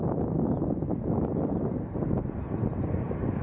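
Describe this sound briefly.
Distant, steady rumble of a four-engine Boeing 747's jet engines cruising high overhead, heard from the ground.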